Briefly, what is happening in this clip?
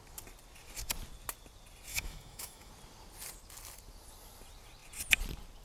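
Hunting knife blade shaving wood off a green stick: short scraping cuts at irregular intervals.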